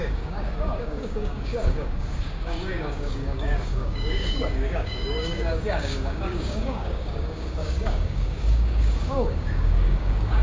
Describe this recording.
garbage man doing their work, talking, moving about their truck and another group of locals talking. (binaural)